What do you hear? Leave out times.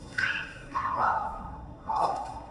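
Water splashing and plopping in the cave's shallow stream: about six separate hollow plops, each with a short ringing tone.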